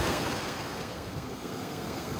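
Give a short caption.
Big ocean waves breaking and washing up the beach, with wind buffeting the microphone.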